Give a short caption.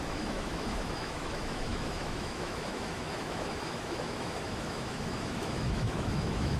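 Steady rush of falling water from a waterfall.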